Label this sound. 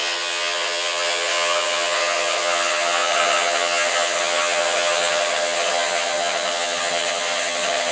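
tractor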